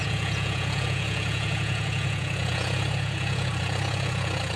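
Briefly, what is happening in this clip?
John Deere tractor's diesel engine running under changing load as it drags a rear blade through soil, its note rising and falling.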